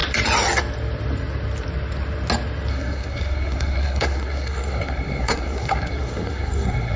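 A spoon stirring thick radish dal in a pot. It knocks sharply against the pot once just after the start, then a few more times, over a low steady hum.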